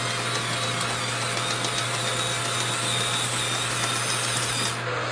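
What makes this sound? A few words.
toy motor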